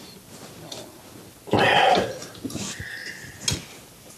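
Steel C-clamp screw being turned against a door hinge to push a brake caliper piston back into its bore. There is a short creaking strain about two seconds in, a fainter one after it, and a sharp metallic click near the end.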